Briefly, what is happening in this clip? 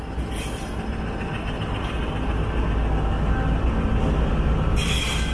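Diesel-hauled freight train arriving, the locomotive's engine rumbling steadily.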